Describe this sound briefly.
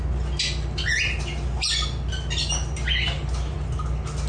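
Fischer's lovebirds calling: shrill, high-pitched chirps and squawks in quick clusters, coming and going throughout, over a steady low hum.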